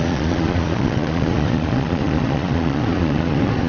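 Honda CB150 motorcycle cruising at a steady speed: an even engine hum under a constant rush of wind noise on the microphone.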